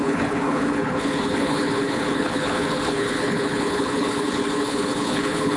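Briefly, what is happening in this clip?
Factory machinery running with a steady, even hum made of several held low tones.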